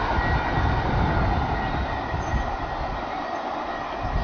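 Freight train cars rolling along the rails some way down the line: a steady rumble with faint high wheel squeal.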